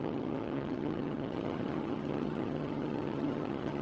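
Steady, even rushing noise of outdoor street ambience, with no strikes or changes.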